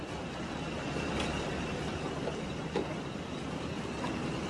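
Steady outdoor street noise: an even rumble and hiss like traffic, with a faint high whine throughout.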